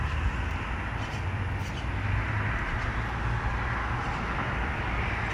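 Steady rush of road traffic with a low rumble underneath.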